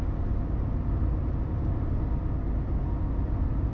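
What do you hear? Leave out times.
Car driving along a road: steady low engine and tyre rumble.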